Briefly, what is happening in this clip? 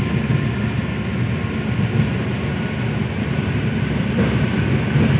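ED4M electric train running between stations: a steady rumble of wheels on rail with a few sharp knocks over rail joints, and a faint whine that rises slowly.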